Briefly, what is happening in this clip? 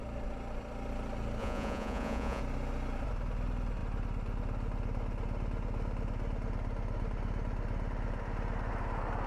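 BMW R1250 GS boxer-twin engine idling steadily in neutral with the bike at a standstill.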